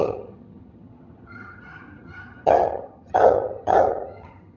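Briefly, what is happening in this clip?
Rottweiler barking.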